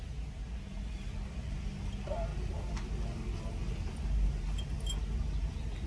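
Steady low rumble of a car moving slowly, heard from inside the cabin.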